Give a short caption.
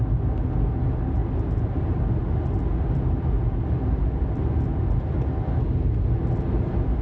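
Car driving at road speed: a steady low rumble of tyres on tarmac and engine noise, with no breaks or sudden events.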